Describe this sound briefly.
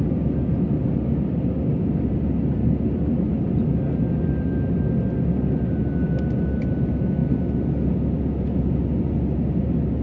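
Steady cabin noise of an Airbus A320 climbing out: engine noise and rushing air heard from a window seat inside the cabin, with a few faint clicks.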